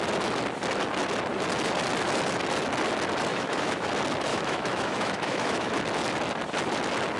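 Passenger train running at speed, its steady rushing noise mixed with wind buffeting the microphone.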